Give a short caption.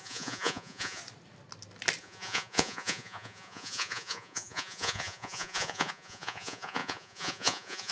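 Plastic wrapping and packing tape being handled and torn off a parcel by hand: irregular crinkling and tearing crackles.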